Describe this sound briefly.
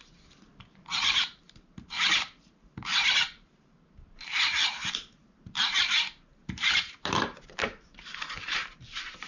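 Tape runner laying double-sided adhesive along the back of a paper mat.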